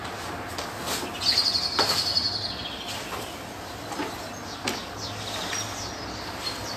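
A bird gives a quick high trill of rapid repeated chirps about a second in, lasting about a second. A few faint knocks of footsteps on the wooden deck and a low steady hum lie underneath.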